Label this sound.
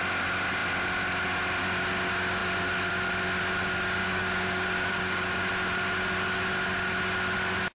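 motorcycle engine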